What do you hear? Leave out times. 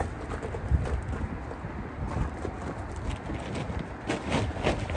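Wind rumbling on the microphone outdoors.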